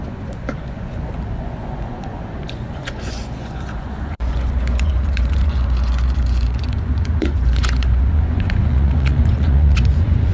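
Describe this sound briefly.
Jelly fruit candies, jelly sealed in a thin plastic casing, being bitten and chewed close to the microphone.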